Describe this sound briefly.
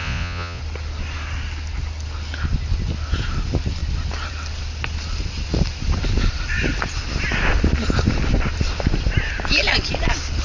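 Outdoor lakeside ambience: footsteps on a paved path with short animal calls, most likely birds, now and then over a steady low rumble.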